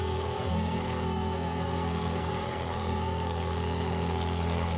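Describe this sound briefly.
Water spraying from a RinseKit Pro hose nozzle on its shower setting onto an iced-up refrigeration coil, melting the ice, over a steady machine hum.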